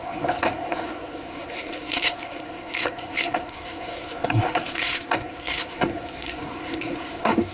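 Seat belt fittings handled against a car's door pillar: scattered clicks and knocks of plastic and the metal latch plate as the belt and its padded cover are positioned, the sharpest click near the end.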